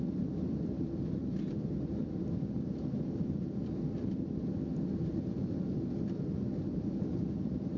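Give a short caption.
Cabin noise of a British Airways Boeing 767-300ER on its takeoff roll, heard from inside the cabin: its Rolls-Royce RB211 turbofans at takeoff thrust and the wheels rolling on the runway make a loud, steady, deep noise.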